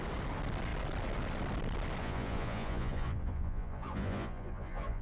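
A vehicle in motion recorded by its own dash cam: a loud, even rush of road and wind noise that falls away abruptly about three seconds in, followed by a few faint knocks.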